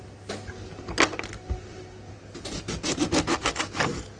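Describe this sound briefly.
A lemon being cut in half with a knife: a quick run of short rasping sawing strokes.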